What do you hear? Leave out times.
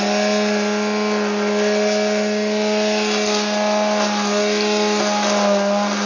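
Corded electric string trimmer motor running with a steady whine, its pitch dipping briefly now and then as the line cuts into the grass.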